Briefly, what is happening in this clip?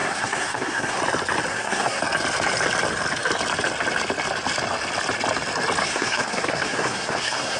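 Marbles and wooden balls clattering and clicking in quick succession as they roll down a water-filled marble run, with water rushing through the tracks. After two abrupt breaks the rapid clicking thins out and a steady rush of flowing water takes over.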